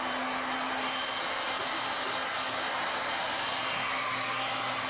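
Handheld electric heat gun running steadily: a constant hiss of blown air with a low, steady motor hum underneath.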